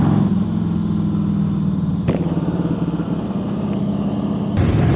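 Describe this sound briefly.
Harley-Davidson Heritage Softail's V-twin engine running as the bike rides through a village street, its exhaust sound carrying between the houses.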